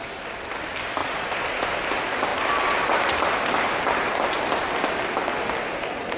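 Audience applauding in a large gym, with scattered individual claps over a general wash of clapping. It swells to its fullest mid-way and then thins out.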